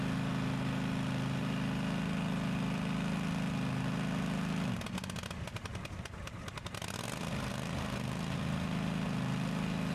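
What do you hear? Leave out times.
MAHA IW2 roller brake tester running, its motor-driven rollers turning the car's wheels with a loud, steady hum and a noisy rush.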